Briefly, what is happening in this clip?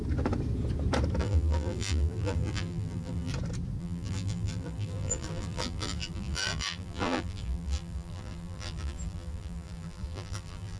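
AudioControl car amplifiers being handled and shifted on a tabletop: light taps, scrapes and clicks over a low steady rumble.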